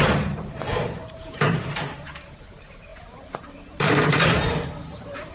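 Ignition key turned to start on a Komatsu motor grader: the battery relay and starter circuit clack loudly several times, two in quick succession about three and a half seconds in, each trailing off briefly, and the engine does not crank because the battery is drained.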